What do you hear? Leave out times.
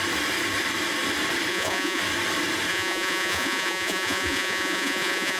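A metal spoon scraping and stirring chopped cucumbers, tomatoes and dill dressed with sauce in a bowl, with scattered clinks and taps against the bowl and a glass jar.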